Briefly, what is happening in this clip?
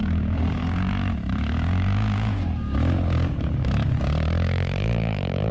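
Off-road motocross engines revving up and down as the machines ride the track, several at once, their pitch rising and falling again and again.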